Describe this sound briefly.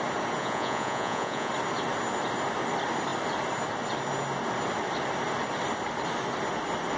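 Bombardier Flexity Outlook low-floor electric streetcars: a steady electric hum and whir, with a few thin held tones, as one streetcar stands at the platform and another pulls out along the track.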